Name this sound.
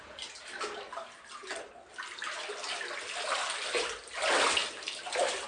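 water splashing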